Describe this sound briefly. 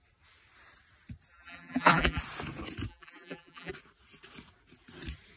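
Scissors cutting into corrugated cardboard.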